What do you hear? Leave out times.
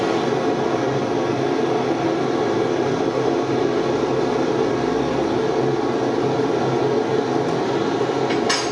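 Blowtorch roaring steadily as its flame is played into the forge's coal and paper to light the fire.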